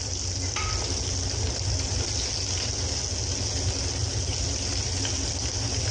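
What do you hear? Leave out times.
Hot oil sizzling steadily as chickpea falafel balls deep-fry in a kadhai.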